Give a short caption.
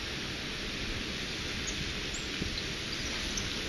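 Steady rushing hiss of water from a nearby dam.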